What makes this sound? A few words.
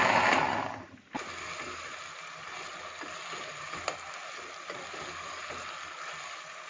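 blender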